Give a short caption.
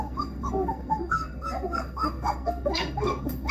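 A 15-day-old German Shepherd puppy whimpering in a rapid string of short, high squeals and whines.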